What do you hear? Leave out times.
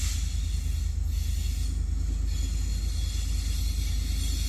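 Diesel freight locomotives rumbling as the train approaches and passes, the rumble slowly growing.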